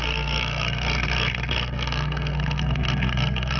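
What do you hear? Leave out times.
Vehicle engine running steadily while driving along at an even speed, a constant low drone with road noise over it.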